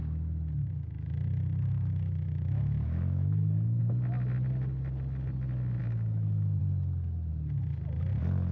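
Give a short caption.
The K20-swapped Honda Civic EJ9's four-cylinder engine and exhaust running under way.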